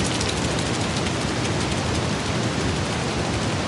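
Steady faint hiss of room tone and microphone noise, with no distinct sounds.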